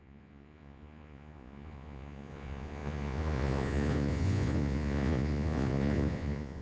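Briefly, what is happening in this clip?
CrossCountry diesel passenger train approaching at speed and passing directly beneath.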